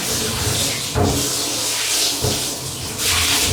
Soundscapes > Indoors
You can hear someone running a bath, that is, filling a bathtub with water. Microphones were placed in the hallway outside the bathroom to capture more ambient sound, and only one microphone was placed directly in the bathroom. However, the single tracks of this are also available.